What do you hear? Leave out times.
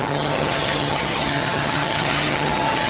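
KBA Rapida 105 four-colour sheetfed offset press with coater running.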